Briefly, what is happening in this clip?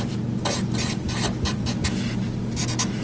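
Sharpie felt-tip marker writing on paper: faint, irregular short strokes and scratches over a low steady hum.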